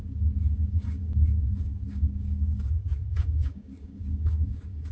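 A metal spoon stirring dry semolina and flour in a glass bowl: a run of irregular light scrapes and clicks against the glass starting about half a second in, over a steady low hum that drops out briefly near the middle.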